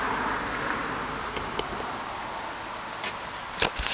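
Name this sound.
gauge fittings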